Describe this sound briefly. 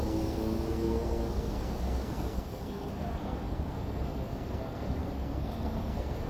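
Fifth-generation Hong Kong Peak Tram funicular car rolling down the track and passing close by as it draws into a stop, with a steady rumble of wheels on rails.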